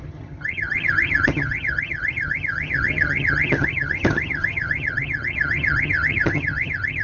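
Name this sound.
car alarm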